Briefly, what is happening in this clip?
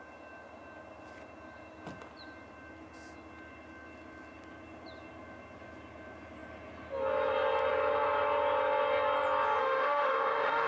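Norfolk Southern diesel locomotives on a loaded coal train sounding their air horn as they approach a grade crossing.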